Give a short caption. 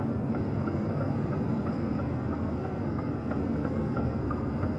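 Steady engine and road drone inside a loaded semi-truck's cab on the move.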